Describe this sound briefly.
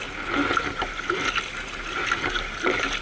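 Racing kayak under way, water rushing and splashing along its bow.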